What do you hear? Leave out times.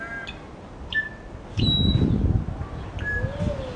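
Coleto (bald starling) calling: scattered short, high squeaky whistles and clicks.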